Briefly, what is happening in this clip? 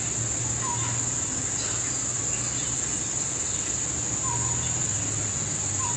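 Crickets trilling in a steady, high-pitched chorus.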